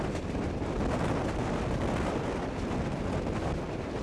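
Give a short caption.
Loud, steady wind buffeting the microphone held out of a moving passenger train's carriage window, with the train's running noise underneath.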